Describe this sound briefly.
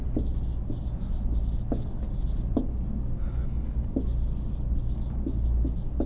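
Handwriting: a run of irregular light taps and scratches of a pen, marker or chalk, over a steady low room hum.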